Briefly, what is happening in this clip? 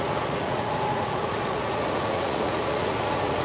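Steady engine and road noise inside a semi-truck cab cruising on the highway.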